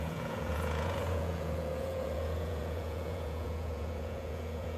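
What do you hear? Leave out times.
Bobcat T740 compact track loader's four-cylinder turbocharged D34 diesel engine running steadily as the machine drives and raises its bucket, a low drone with a thin whine over it.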